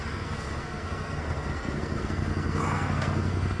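Ducati Multistrada V2S's 937 cc L-twin engine idling steadily. Another motorcycle comes in near the end and the sound gets louder.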